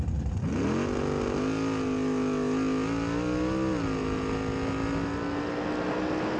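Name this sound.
car engine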